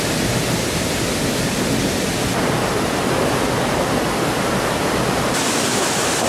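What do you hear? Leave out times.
Waterfall plunging into a rock gorge pool: a loud, steady rush of water.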